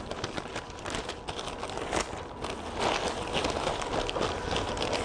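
Newspaper crinkling and crackling as it is unwrapped by hand from a potted plant, busier and louder from about halfway in.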